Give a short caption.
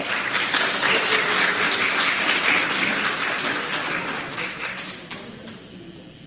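Audience applauding.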